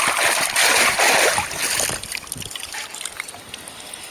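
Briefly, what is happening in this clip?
Water splashing and trickling as a long-handled perforated metal sand scoop is dug into a lake bottom and lifted out, draining through its holes. It comes in several bursts.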